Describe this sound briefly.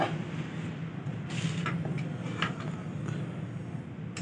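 A few sparse, irregular light clicks and knocks over a steady low hum.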